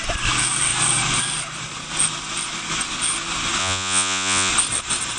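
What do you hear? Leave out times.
Ultrasonic dental scaler running with its water spray, the tip working calculus off the lower front teeth: a steady high hiss with a thin high whine, flickering as the tip moves along the teeth.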